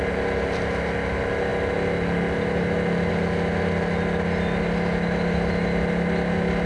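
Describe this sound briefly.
Motor of an RC model container ship running steadily, heard close up from on board, with a high whine over a lower hum.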